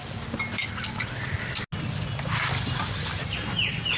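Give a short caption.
Metal spoon clinking against ceramic soup bowls in scattered sharp ticks.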